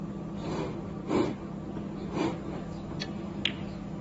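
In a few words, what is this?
snooker balls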